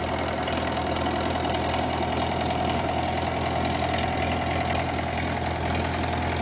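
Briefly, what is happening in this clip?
Engine of a 1959 International BTD6 Drott crawler track loader running steadily while the machine pushes snow with its bucket.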